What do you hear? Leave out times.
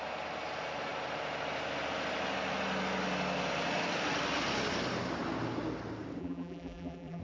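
Tour bus approaching and driving past.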